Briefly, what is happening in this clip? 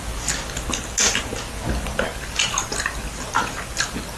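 Eating by hand from a metal plate: fingers mixing rice on the plate, and chewing, with scattered sharp clicks.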